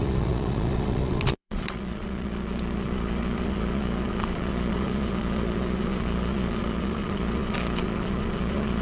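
Car engine idling, a steady low hum with a constant drone, broken by a short dropout about one and a half seconds in.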